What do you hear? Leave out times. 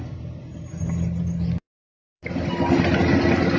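Caterpillar D6R bulldozer's diesel engine running steadily with a low hum.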